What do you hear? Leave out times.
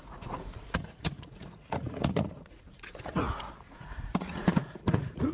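Irregular knocks and sharp metallic clicks as a rope and its metal clip are handled and pulled.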